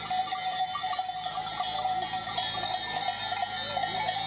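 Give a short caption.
Many bells on a herd of walking goats, clanging and jangling without a break.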